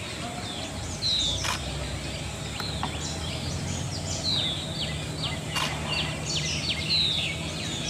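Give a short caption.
Wild birds chirping: many short, high, falling notes repeated throughout, over a faint steady high-pitched hiss, with a few sharp clicks.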